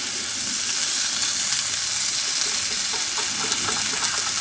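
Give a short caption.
Meat sizzling and frying on a hot grill plate: a steady high hiss, with a few sharp clicks scattered through it.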